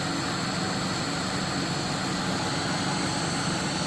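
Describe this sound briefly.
Bridgeport vertical milling machine under CNC control.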